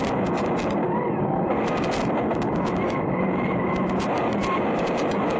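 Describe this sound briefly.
Vintage modified dirt-track race car's engine running hard under racing load, heard from inside the cockpit, its note rising and falling a little over a dense mechanical and road noise. Sharp clicks and crackles come through all along.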